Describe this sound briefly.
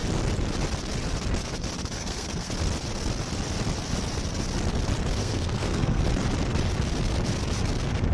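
Steady wind rush on the microphone of a motorcycle riding at highway speed, mixed with engine and road noise.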